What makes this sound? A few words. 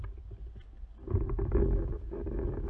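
pressure washer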